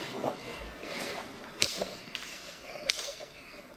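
Wooden pencils striking each other in a schoolroom pencil fight: two sharp clicks, a little over a second apart, under faint voices.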